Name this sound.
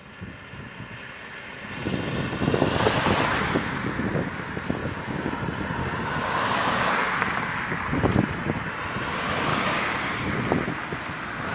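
car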